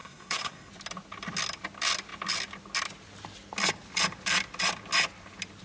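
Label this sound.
ratchet wrench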